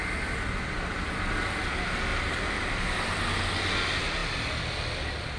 Walking on the street, Traffic Sound, Various shops, Convenience Store
Yancheng District, Kaohsiung City, Taiwan, 13 May 2014